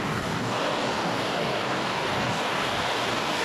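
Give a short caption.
Creek water rushing steadily over rocks in small cascades.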